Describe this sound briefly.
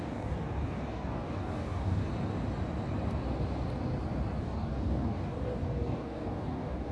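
Steady low rumble of distant city ambience, traffic and wind, with no distinct events.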